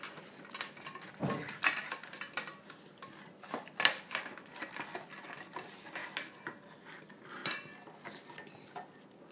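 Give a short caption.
Two dogs eating from stainless steel bowls, the metal bowls clinking and rattling irregularly as the dogs push their muzzles into them.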